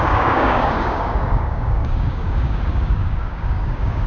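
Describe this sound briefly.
Wind rumbling on the microphone while moving along a road, with traffic noise.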